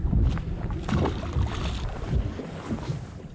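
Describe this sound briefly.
Wind buffeting the microphone and water slapping against a small boat's hull at sea.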